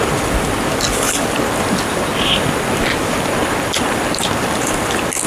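Close eating sounds: chewing, with a few short crisp crunches of fried food, over a faint steady hiss.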